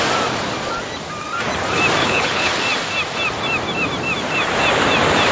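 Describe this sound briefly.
Ocean surf swelling and receding.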